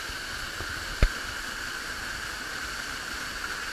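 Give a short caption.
Rushing water of a stream and waterfall, muffled through a waterproof camera housing.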